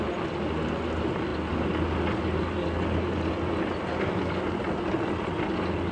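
Philippine motor tricycle's motorcycle engine running steadily while riding along a paved road, a constant low hum with road and wind noise over it.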